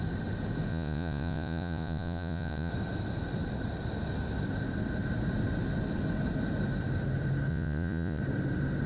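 Neptune's radio emissions translated into sound by NASA: a steady rushing, rumbling noise with two held high whistling tones over it.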